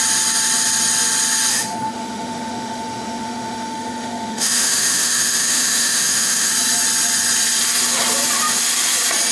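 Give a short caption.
Handheld plasma cutter arc hissing loudly as it cuts sheet metal.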